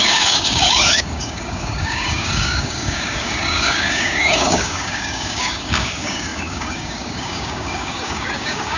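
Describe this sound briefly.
Brushless electric motor of a Redcat Avalanche XTE RC truck on a 4S battery, whining up and down in pitch as it is throttled through snow.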